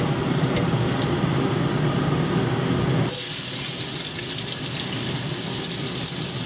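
Gas burner rumbling under a wok of very hot oil, with a few faint crackles. About three seconds in, sliced garlic hits the oil and it breaks at once into a steady hissing sizzle: garlic frying in oil heated almost to scorching.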